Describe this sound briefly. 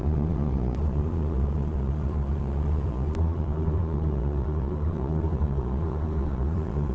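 Steady road noise of a car cruising on a highway, heard from inside the cabin: an even low rumble with no change in pace.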